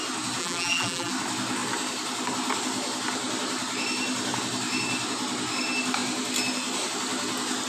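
Steel spoon stirring a thin milk-and-flour cake batter in a bowl: short high squeaks about once a second as the spoon passes, a few light clicks, over a steady low hum and hiss.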